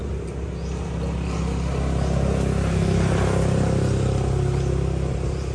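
A motor vehicle passing on the road: a low engine hum and tyre noise that swell to a peak about halfway through, then fade.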